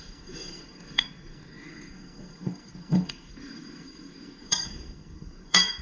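Cutlery clinking against a plate while eating, a handful of separate sharp clinks, the loudest about four and a half and five and a half seconds in.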